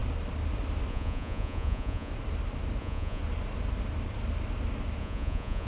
Henrietta St, Whitby, UK - under the east cliff ... incoming tide ...
under the east cliff ... incoming tide ... lavalier mics clipped to bag ... bird calls from ... fulmar ... herring gull ... lesser-blacked back gull ... rock pipit ... sandwich tern ... coast guard helicopter whirrs by ... a school party wander across the beach ...
17 May 2019, 10:30